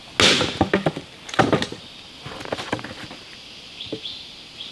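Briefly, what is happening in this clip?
Hatchet chopping into a log.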